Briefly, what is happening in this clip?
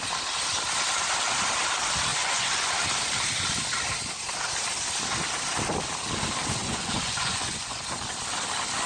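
Skis sliding and scraping over packed groomed snow, a continuous hiss that rises and falls, with wind rushing over the microphone.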